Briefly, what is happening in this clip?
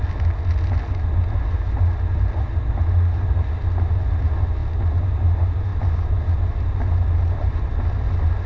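Steady low rumble of a car driving on a rain-soaked road, heard from inside the cabin, with an even hiss of tyres on wet pavement and rain over it.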